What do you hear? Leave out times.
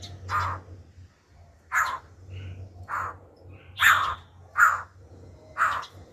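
Caged black-throated laughingthrush singing.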